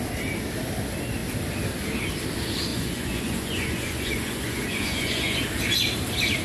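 Small birds chirping in short, quick calls, busiest and loudest about four and a half to six seconds in, over a steady low background rumble.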